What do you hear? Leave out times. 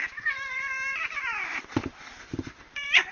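Cat yowling in a string of drawn-out, wavering calls that rise and fall in pitch, the sound of a cat in a scuffle, with a couple of soft thumps between the calls.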